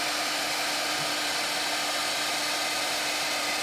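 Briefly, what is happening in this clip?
CNC router spindle running at speed while its bit cuts acrylic sheet: a steady whine over a constant hiss.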